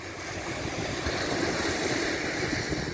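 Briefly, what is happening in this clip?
Small sea waves breaking and washing up on a sandy beach.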